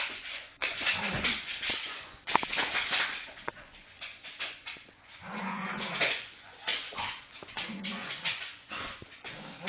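Staffordshire bull terriers tussling: repeated short bursts of dog vocalising, whines among them, with scuffling noise in between, about four louder bursts spread through.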